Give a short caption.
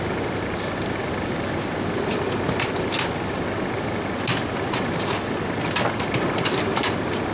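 Mostly quiet room with scattered faint clicks and scratches.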